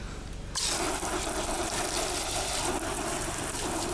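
Garden hose spray-gun nozzle switched on suddenly just under a second in, then a steady shower of water spraying onto a shallow black plastic bird-water dish to rinse it out.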